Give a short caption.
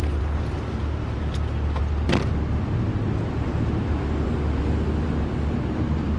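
Car engine idling with a steady low rumble.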